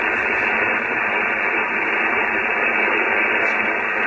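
Steady hiss of band noise from an Icom IC-7300 HF transceiver's speaker, tuned to 27.385 MHz lower sideband on the CB band with no station transmitting. The hiss is even and stops sharply above about 3 kHz, the edge of the receiver's sideband filter.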